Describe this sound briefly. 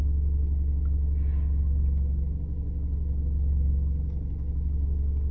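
Vehicle engine idling with a steady low rumble.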